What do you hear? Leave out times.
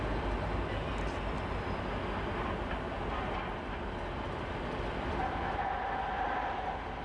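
Train passing close by: a loud, steady rumble of wheels rolling on rail.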